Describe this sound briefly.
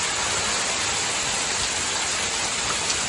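Heavy thunderstorm rain pouring down steadily, with water running off the porch roof.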